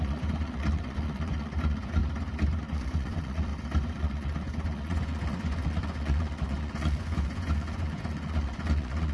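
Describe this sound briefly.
Tractor diesel engine running steadily, driving the rear crane boom and post hole digger attachment.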